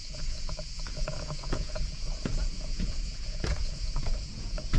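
A steady high-pitched insect chorus with scattered light knocks and a low rumble.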